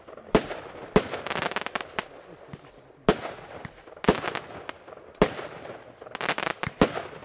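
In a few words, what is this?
fireworks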